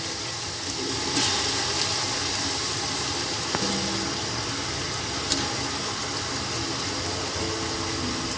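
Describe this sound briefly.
Sliced onions and chopped tomatoes sizzling in hot oil in a metal pot, with a steady frying hiss.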